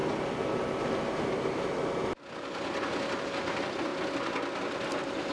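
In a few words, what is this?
wood chipper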